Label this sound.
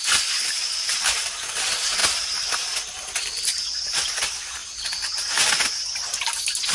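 animal call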